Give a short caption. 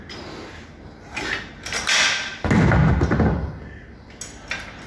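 Weight plates being slid off a loaded barbell and set down on a rubber gym floor: a few clanks and knocks.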